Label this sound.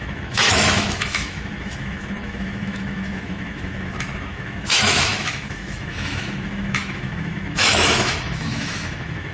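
hiss bursts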